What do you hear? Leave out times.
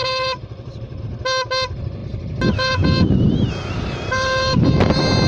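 Suzuki Gixxer's custom single electric horn sounded while riding.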